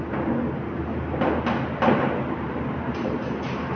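Chalk writing on a chalkboard: a series of short scrapes and taps over a steady low room hum.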